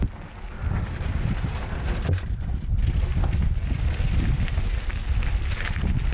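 Wind buffeting a mountain bike's handlebar-mounted camera microphone as the bike descends fast over asphalt and gravel, with a steady low rumble from the tyres and many short clicks and rattles from the bike over bumps.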